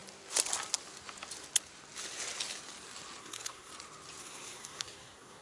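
Footsteps and rustling as someone pushes through dense, low leafy weeds, with several sharp clicks scattered through; the loudest click comes a little over one and a half seconds in.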